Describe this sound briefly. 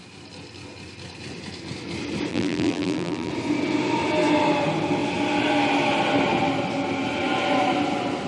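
Waratah double-deck electric train pulling into the platform and slowing, with a rising rumble as it comes alongside. Its electric drive whines in several falling tones as it brakes.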